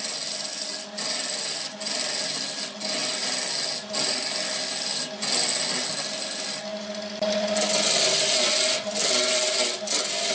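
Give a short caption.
Wood lathe spinning a large glued-up wood blank while a hand-held turning chisel cuts into it.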